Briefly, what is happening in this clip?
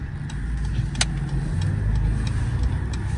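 Cabin sound of a Mercedes-AMG GLE 53 cruising.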